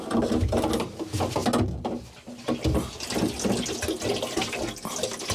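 Diesel running out of a siphon hose into a can, splashing as the can fills.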